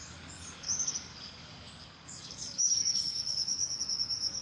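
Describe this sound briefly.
Double-collared seedeater (coleiro) singing.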